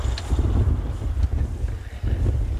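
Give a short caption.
Heavy wind buffeting on the microphone, with the distant drone of a formation of Pilatus PC-9 turboprop aircraft performing a barrel roll overhead.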